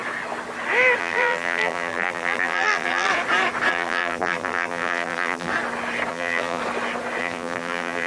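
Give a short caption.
A flock of waterfowl on the lake calling.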